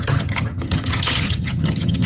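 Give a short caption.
Small plastic bags of diamond-painting drills crinkling.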